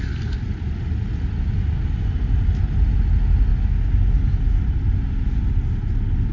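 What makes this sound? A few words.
rumble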